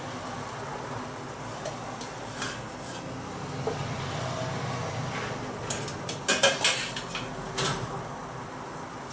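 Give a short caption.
A serving utensil clinking and scraping against a stainless steel steamer pan as steamed vegetables are lifted out onto a plate.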